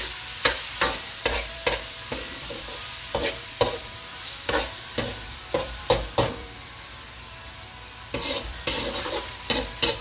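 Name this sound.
stir-frying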